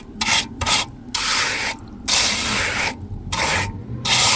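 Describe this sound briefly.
Steel trowel scraping and smoothing fresh cement mortar in many quick, irregular strokes.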